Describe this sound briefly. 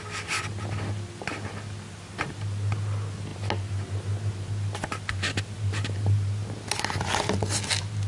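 Light handling noise: scraping and rustling.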